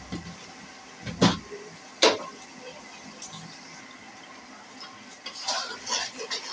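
Two sharp knocks a little under a second apart, then a metal spoon scraping and clicking against an aluminium karahi as thick chilli pickle is stirred, starting about five seconds in.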